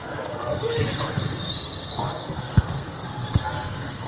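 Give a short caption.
Busy gym during a basketball game: many voices of spectators and players talking and calling out over one another.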